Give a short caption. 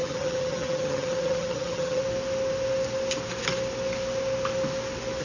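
A faint, steady pure tone a little above 500 Hz, unchanging throughout.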